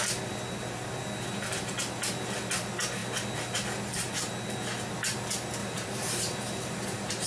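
Short, irregular scraping strokes of a small hand tool along the plastic edge of a remote control's case, deburring the edge that was chipped when the case was pried open. A low steady hum runs underneath.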